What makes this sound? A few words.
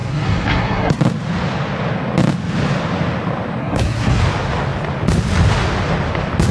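fireworks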